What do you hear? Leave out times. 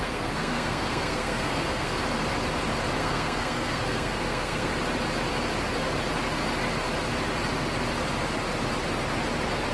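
Idling bus diesel engine, a steady low hum with a noisy wash over it that does not change.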